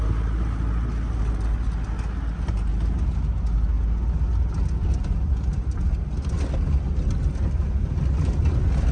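Off-road vehicle's engine running steadily as it drives over a rough, rocky dirt track, heard from inside the cab. Occasional knocks and rattles from the bumpy ground, more of them in the second half.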